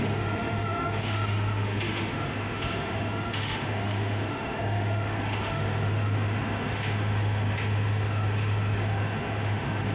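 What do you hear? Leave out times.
Plastics strand pelletizing line running: a steady low hum with several constant whining tones above it, and scattered sharp clicks and knocks.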